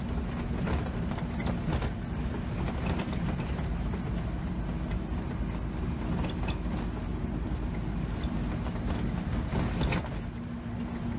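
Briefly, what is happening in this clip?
Interior of a moving Scania OmniCity single-decker bus: the diesel engine drones steadily while the bus body and fittings knock and rattle over a bumpy road.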